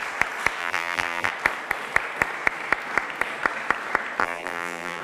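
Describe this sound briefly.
Audience applauding.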